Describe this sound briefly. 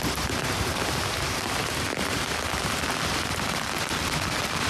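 Steady rain falling on city surfaces, a dense patter of individual drops ticking over a hiss.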